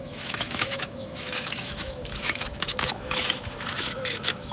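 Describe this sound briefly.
Aluminium foil crinkling with irregular clicks and scrapes of a knife and fork, as a foil-baked potato is cut open and broken up on a plate.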